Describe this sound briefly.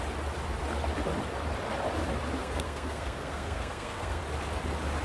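Calm sea washing against a rocky shore, a steady wash of small waves that swells gently now and then. Low wind rumble on the microphone comes and goes underneath.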